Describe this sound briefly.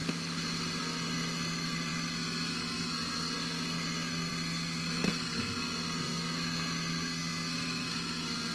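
Hitachi Ultrastar C10K147 2.5-inch 10,000 rpm SAS hard drive running at full speed, with a steady hum and a high whine.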